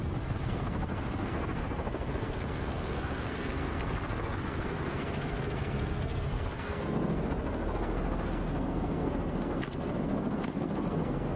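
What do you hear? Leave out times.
A light helicopter running loud and steady in low flight, with wind rushing past the open door.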